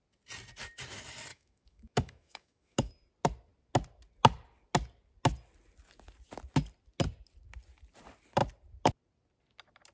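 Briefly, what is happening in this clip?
Folding hand saw cutting a wooden post in short bursts of rasping strokes.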